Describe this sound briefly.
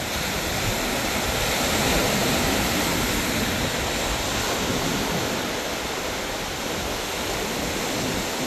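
Waves breaking on the shore, a steady rushing surf that swells and eases, with strong wind buffeting the microphone.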